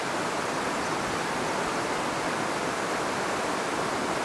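River water rushing over shallow rapids, a steady even rush.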